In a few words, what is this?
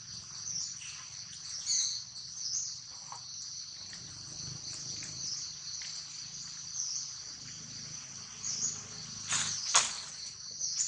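insects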